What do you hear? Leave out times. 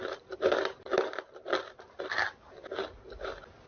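Close-up dry crunching of half- and fully-roasted nakumat lumps (white, chalky edible clay) being bitten and chewed.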